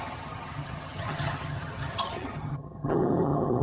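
Longboard wheels rolling quietly on concrete, then about three seconds in a sudden loud crash as the rider hits a metal sign pole and bends it, followed by a lingering rumble and hum.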